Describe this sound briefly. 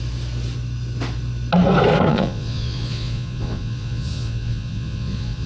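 A steady low hum in a small room.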